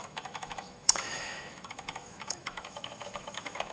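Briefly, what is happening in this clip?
Typing on a computer keyboard: faint, quick key clicks in irregular runs.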